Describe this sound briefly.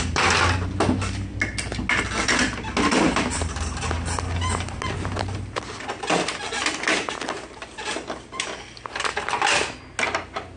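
Plastic covers and panels of an HP laser printer clicking and knocking irregularly as they are pressed and handled by hand to seat them with tight seams.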